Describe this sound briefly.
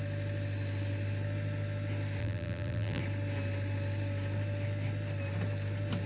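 JCB 3DX Eco Xpert backhoe loader's 49 hp diesel engine running steadily under load while the backhoe bucket digs soil, with a steady whine above the engine note. Occasional short knocks and clunks come from the bucket and arm as it works the earth.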